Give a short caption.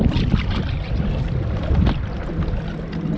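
Wind buffeting the microphone and water slapping against a small boat's hull, a steady low rumble broken by irregular knocks and splashes.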